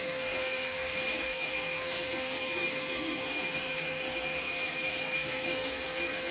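Wap GTW10 wet-and-dry vacuum cleaner running as a blower: a steady motor whine over rushing air from the hose, holding an even pitch and level throughout.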